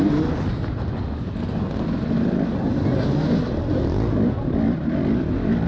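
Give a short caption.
Enduro motorcycle engine revving hard and easing off again and again as the bike is ridden through a muddy, rocky race course, loud throughout.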